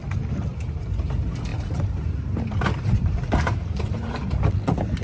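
Steady low rumble of wind and water on a small open boat at sea, with a few light knocks and clicks about three and five seconds in.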